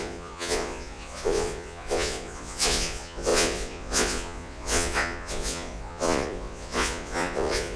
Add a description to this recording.
Walking in the old mine, into the mud, the water and the old stones.